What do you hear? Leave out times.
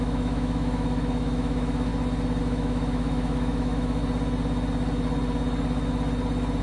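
Hotpoint WM63P front-loading washing machine spinning at a steady speed: an even motor whine over a low drum rumble.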